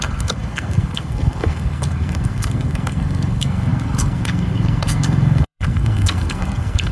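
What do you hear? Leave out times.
People chewing grilled duck by hand, with scattered wet mouth clicks and lip smacks over a low background rumble.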